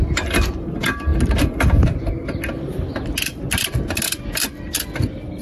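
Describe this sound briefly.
Hand tools being handled: scattered metal clicks and knocks, with a louder clunk.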